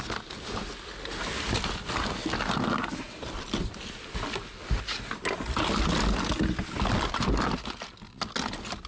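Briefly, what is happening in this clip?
Hands rummaging through a box of small belongings: irregular rustling, clattering and knocking as items are moved and picked out.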